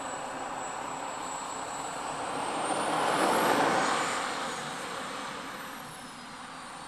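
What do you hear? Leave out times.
Turbine of a giant-scale radio-controlled F-100 Super Sabre jet running at taxi power: a high steady whine over a rushing hiss.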